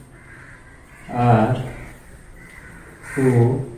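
Crows cawing: two separate caws, about 1.5 s and 3.3 s in, each about half a second long.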